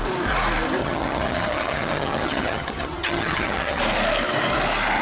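Skateboard wheels rolling over rough, cracked asphalt: a loud, steady roar, with a short break about three seconds in.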